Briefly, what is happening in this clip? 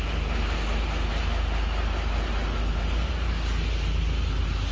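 An engine running steadily.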